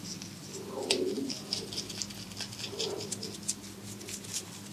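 A small brush working white foam inside a person's ear close to the microphone: dense, fine crackling and ticking of foam and bristles. Three soft, low, muffled sounds come about two seconds apart.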